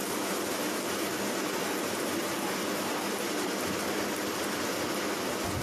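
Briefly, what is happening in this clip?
Onions and garlic sizzling in hot oil in an aluminium karahi: a steady hiss with a couple of faint ticks.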